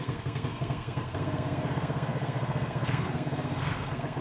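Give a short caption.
Predator 212 single-cylinder four-stroke engine on a minibike, fitted with 1.2 ratio rocker arms and a header pipe, pull-started with its recoil cord.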